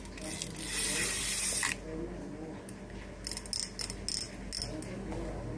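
Small Daiwa size-1000 spinning reel being worked by hand: a click, then about a second and a half of smooth, quiet whirring as it is cranked, ending in a click, then a quick run of sharp mechanical clicks about three and a half to four and a half seconds in.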